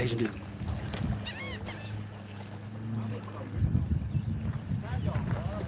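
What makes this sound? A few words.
engine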